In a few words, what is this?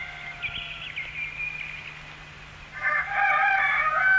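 rooster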